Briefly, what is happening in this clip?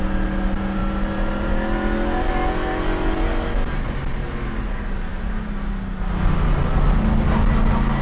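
Shelby GT350's V8 engine at racing speed, heard from inside the car.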